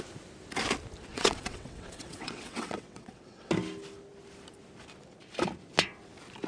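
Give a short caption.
Irregular crinkling and sharp snaps and knocks of a campfire being set up by hand.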